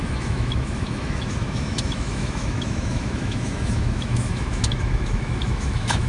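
Car cabin noise at low speed: a steady low rumble of engine and tyres, with faint regular ticking and a single sharp click about five and a half seconds in.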